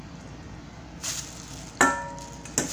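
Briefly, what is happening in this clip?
Large round ice balls set down one after another into a stainless steel bowl of noodles.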